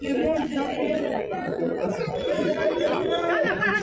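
Nearby spectators chattering, several voices talking over one another.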